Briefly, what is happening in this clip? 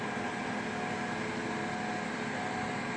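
Steady drone of idling heavy vehicle engines.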